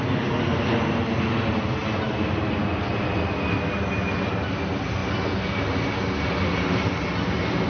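Boeing C-17 Globemaster III's four Pratt & Whitney F117 turbofans at high power as it climbs away overhead: a steady, deep jet roar with a faint high whine that falls slightly in pitch about halfway through.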